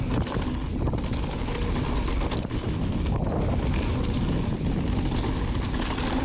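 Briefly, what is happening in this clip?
YT Jeffsy full-suspension mountain bike rolling fast down a dirt and gravel trail: continuous tyre noise on loose ground with scattered knocks and rattles from the bike over bumps, under steady wind buffeting the microphone.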